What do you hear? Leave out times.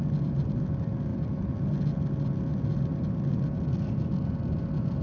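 Cabin noise of a jet airliner climbing after takeoff: a steady low rumble of engines and airflow, with faint steady engine tones above it.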